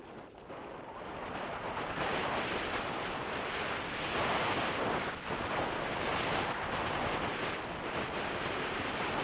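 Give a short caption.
Wind buffeting an action camera's microphone, with tyre and trail noise, as a mountain bike rolls down a dirt singletrack.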